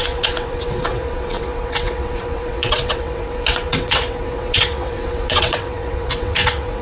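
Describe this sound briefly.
Typing on a computer keyboard: irregular keystrokes, a few at a time with short pauses, over a faint steady hum.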